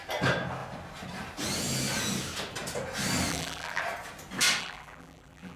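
Cordless drill-driver run twice at a ceiling-cassette air conditioner unit, its motor pitch rising and then falling each time. A short, sharp louder noise comes near the end.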